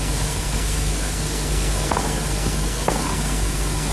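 Steady hiss and hum of an old videotaped TV broadcast, broken three times by the short knock of a tennis ball being bounced and struck.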